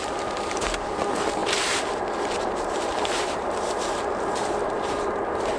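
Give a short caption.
Cheap plastic tarp rustling and crinkling as it is unfolded and spread out over snow.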